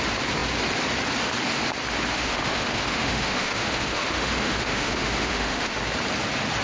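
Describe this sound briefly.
Steady rain falling on a wet road and vegetation, an even hiss.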